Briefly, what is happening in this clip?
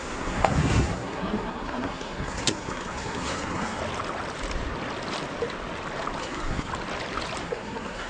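Sea kayak paddle strokes in choppy sea water: the blade dipping, splashing and dripping, with many small scattered drip and splash ticks over the lapping water.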